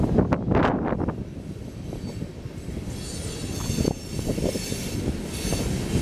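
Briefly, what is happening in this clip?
Union Pacific freight trains, coal cars and double-stack intermodal cars, rolling past: a steady low rumble of steel wheels on rail with scattered clunks.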